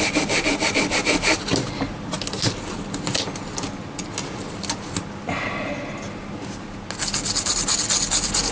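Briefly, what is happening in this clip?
Brisk back-and-forth scrubbing on a freshly soldered iPod circuit board as it is cleaned, in quick runs of rapid strokes with quieter pauses between.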